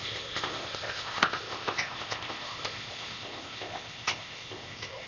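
Chopped onion sizzling in hot oil in a metal kadhai while a steel spoon stirs it, the spoon clicking against the pan a few times.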